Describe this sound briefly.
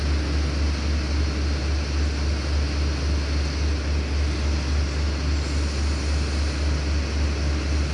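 Diesel engine of a standing passenger train idling: a steady low hum that pulses evenly.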